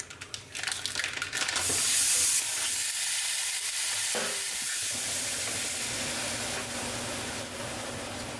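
Raw lean 92/8 ground beef sizzling in a hot nonstick frying pan. A few clicks and knocks of handling come first, the sizzle starts loud about one and a half seconds in, then holds steady and eases off near the end.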